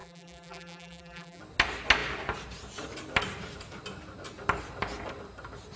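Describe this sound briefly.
Chalk scratching and tapping on a chalkboard as an equation is written, in short irregular strokes with brief pauses between them.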